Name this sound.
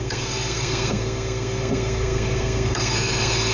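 machine hum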